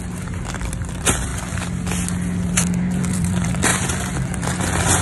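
A gloved hand digging potting soil out through the flap of a fabric grow bag: soil crumbling and rustling against the felt. Two sharp taps come about a second in and about four seconds in, over a steady low hum.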